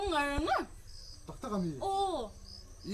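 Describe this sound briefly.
Speech: a woman's voice talking in two phrases, with faint high insect chirps behind.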